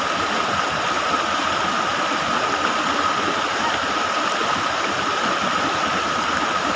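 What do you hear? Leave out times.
Creek water rushing steadily over a small weir. A thin, steady high tone runs through the rushing throughout.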